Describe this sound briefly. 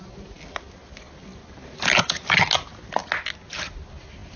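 Hands pressing and poking into a large mass of glossy red slime, giving short crackling, popping bursts as air is squeezed through it. There are a few separate bursts.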